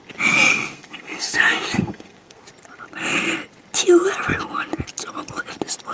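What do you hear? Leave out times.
A boy whispering and breathing heavily, in short breathy bursts with quiet gaps between.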